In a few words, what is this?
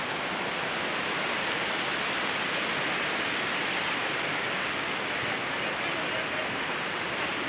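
river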